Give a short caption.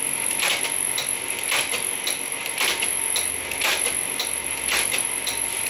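Kodak Ektapro 3000 carousel slide projector changing slides on remote command.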